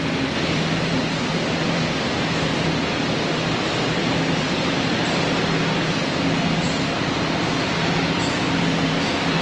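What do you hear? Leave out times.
Steady engine drone over a constant noisy rumble, with a low hum that holds its pitch.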